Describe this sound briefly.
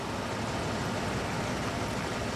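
A minivan driving up.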